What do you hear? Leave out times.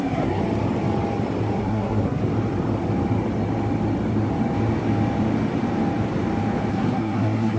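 Steady mechanical hum of machinery running continuously: a low drone with a fainter, constant higher whine over it.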